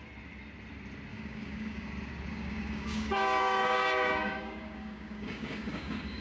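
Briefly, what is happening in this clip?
Diesel freight locomotive air horn sounding six blasts as the train passes.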